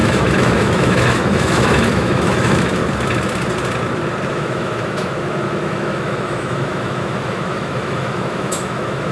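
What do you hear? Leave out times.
Inside a moving city bus: the engine and road noise run steadily, with a few knocks and rattles.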